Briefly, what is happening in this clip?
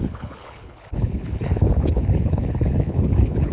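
Wind buffeting the microphone over water rushing and slapping along the hulls of a Hobie 16 catamaran under sail in choppy water.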